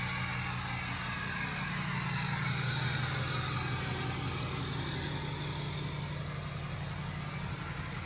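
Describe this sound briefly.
2004.5 LLY Duramax 6.6-litre V8 turbodiesel in a Chevrolet Silverado 2500HD idling steadily just after a cold start.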